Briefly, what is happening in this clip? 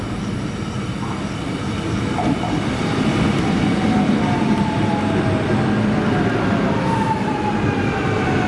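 CP series 2240 electric multiple unit pulling into the platform. Its motor whine falls in pitch as it brakes, and it settles to a steady hum as it comes to a stand.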